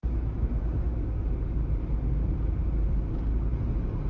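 Steady low rumbling background noise, starting abruptly a moment in, with no speech over it.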